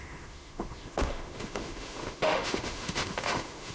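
Footsteps and rustling in dry leaf litter, with one sharp crack about a second in.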